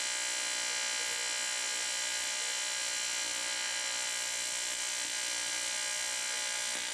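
TIG welding arc from an ARCCAPTAIN 200P AC/DC TIG welder, buzzing steadily and unbroken as a joint is welded with filler rod.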